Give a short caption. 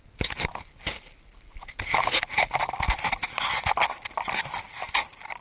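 Handling noise from a GoPro in its housing: fingers rubbing on and gripping the camera, with scattered sharp knocks and clicks, as it is carried on a rocket's wooden stick and slid into a cardboard launch tube.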